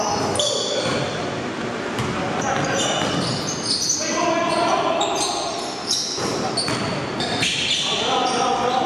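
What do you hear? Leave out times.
Basketball game in a gym: a ball bouncing on the hardwood floor with sharp strikes, sneakers squeaking and players shouting to each other, all echoing in the hall.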